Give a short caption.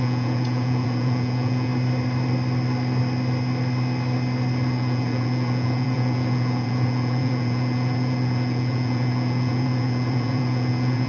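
Metal lathe running steadily, a constant hum of motor and gearing, during a screw-cutting pass on a 5 tpi Acme thread in a bronze nut.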